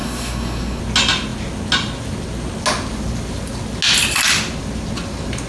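Short clicks and scrapes of a spice container and measuring spoon as white pepper is measured out and added to the pot. A few light clicks come first, then a louder rasping pair about four seconds in.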